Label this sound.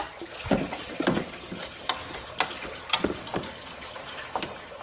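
coolant draining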